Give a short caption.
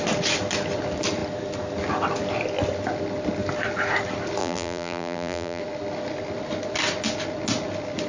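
A Shiba inu and a bull mastiff tussling over a rope toy on a hard floor: irregular clicks and rattles from their claws and metal chain collars, with a soft dog whimper now and then.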